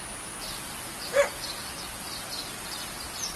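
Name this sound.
animal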